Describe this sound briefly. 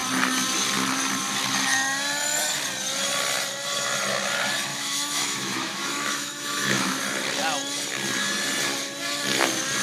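Radio-control model helicopter flying aerobatics, its motor and rotor pitch repeatedly rising and falling as it manoeuvres.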